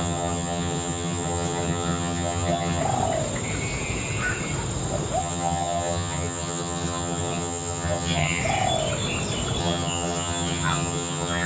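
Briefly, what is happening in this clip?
Wild birds calling.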